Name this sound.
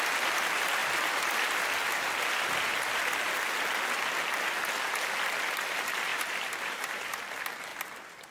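applause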